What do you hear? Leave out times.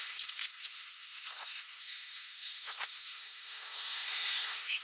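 Outdoor hiss that rises and falls in several gusts, like wind.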